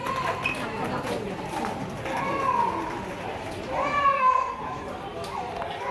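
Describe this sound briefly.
Crowd chatter with children's voices, three louder high-pitched children's calls standing out.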